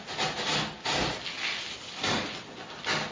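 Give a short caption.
Cardboard shipping carton being cut and worked open along its corner: irregular scraping and rubbing strokes, with sharp knocks on the cardboard.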